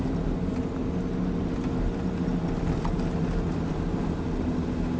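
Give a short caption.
Cab interior of a Mitsubishi Fuso Super Great heavy truck on the move: a steady diesel engine drone with road and tyre noise.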